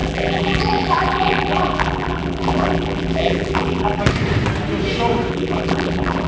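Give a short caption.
Basketball dribbled over and over on a hardwood gym floor, with voices talking in the background.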